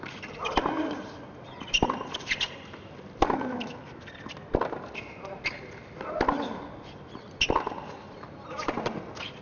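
Tennis ball struck back and forth with rackets in a baseline rally, a sharp hit about every 1.3 seconds. Several of the shots come with a player's short grunt.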